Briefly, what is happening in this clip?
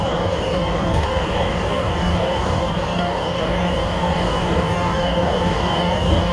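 Mitsubishi Crystal Mover rubber-tyred automated people mover running through a tunnel, heard from inside the car.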